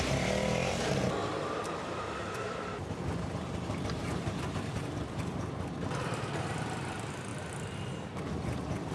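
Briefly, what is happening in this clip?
Auto-rickshaw engine running with street traffic noise around it, heard from inside the cab as it rides along.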